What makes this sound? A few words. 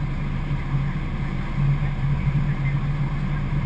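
low hum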